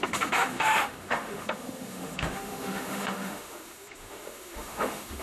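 Footsteps on wooden stairs and plank floorboards, the boards creaking, with irregular knocks and clicks.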